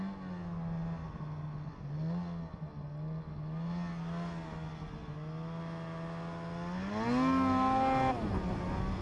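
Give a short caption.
Snowmobile engine running under way, its pitch rising and falling with the throttle.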